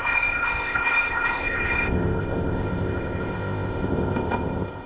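Level-crossing alarm bell ringing about two and a half times a second, stopping about two seconds in, over the low rumble of a passing train. A rising engine note follows as a vehicle pulls away, and the sound fades out near the end.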